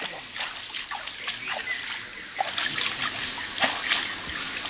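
Hand scooping and splashing water in a shallow stream: irregular small splashes, drips and trickles. A bird gives a single falling whistle right at the start.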